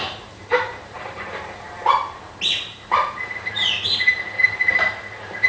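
Film soundtrack played through cinema speakers: a string of short, sharp animal calls with quick pitch slides, and a steady high warbling trill that joins about three seconds in.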